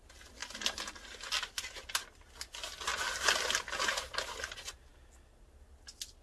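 Plastic vacuum-sealer bag crinkling and rustling as pork loins are pushed into it. The crackling is loudest about three to four seconds in and dies down after about five seconds.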